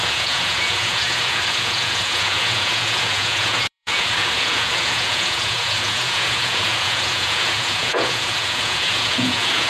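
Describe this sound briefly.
Tomatoes, onion and chilli sizzling steadily in a stainless steel wok.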